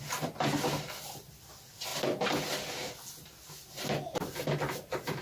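Hands kneading a minced-meat köfte mixture in a plastic basin: short bursts of squishing and slapping strokes, with brief pauses between the bursts.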